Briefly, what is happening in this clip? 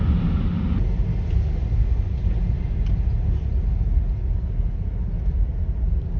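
Steady road and engine rumble heard from inside a car crawling in heavy traffic.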